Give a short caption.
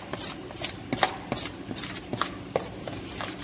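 A metal spoon stirring thick gram-flour batter in a bowl.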